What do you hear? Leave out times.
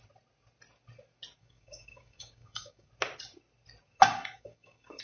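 Close-up mouth sounds of eating with the fingers: irregular wet lip smacks, finger sucking and chewing on very soft stewed goat's feet, with a few louder smacks.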